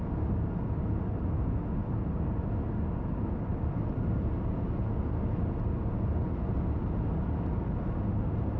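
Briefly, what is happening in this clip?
Steady road noise inside a car cruising on a highway, with a low hum.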